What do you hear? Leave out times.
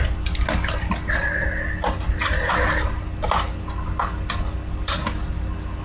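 Trading cards being handled: scattered light clicks and taps, about seven in all.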